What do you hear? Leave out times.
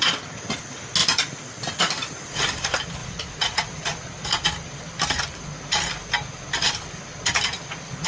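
Irregular knocks, clicks and scrapes of hand work with tools.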